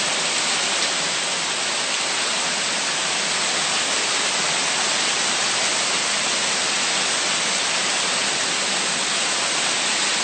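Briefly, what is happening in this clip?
Heavy-rain floodwater pouring down concrete steps and gushing in a steady, loud rush of splashing water, with the downpour itself mixed in.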